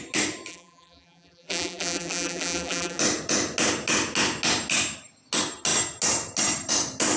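Hammer blows at a masonry wall while a satellite dish mounting bracket is fixed to it. Two strikes, a second's pause, then a steady run of about three to four blows a second, broken once by a short pause about two-thirds of the way in.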